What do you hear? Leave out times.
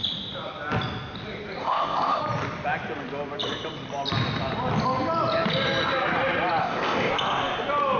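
A basketball bouncing on a hardwood gym floor during play, in short sharp knocks, with people's voices calling out across the gym.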